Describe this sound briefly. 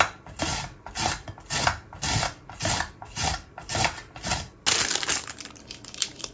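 Burdock root being cut into thin strips on a handheld julienne slicer.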